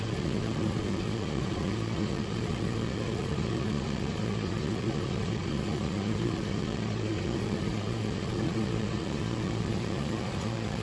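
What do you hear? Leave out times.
Steady electric hum of shop machinery running, a low mains-type drone with an even hiss over it.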